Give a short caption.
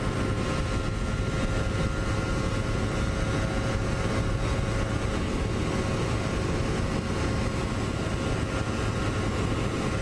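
Kawasaki Ninja 250R's parallel-twin engine held at steady high revs on a flat-out top-speed run, with wind rushing past the microphone.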